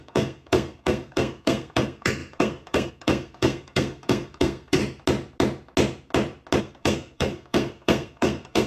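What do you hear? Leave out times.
Paintless dent repair tap-down.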